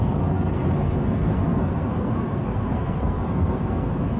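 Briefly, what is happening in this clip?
Steady road and engine noise heard inside the cab of a truck driving on a highway.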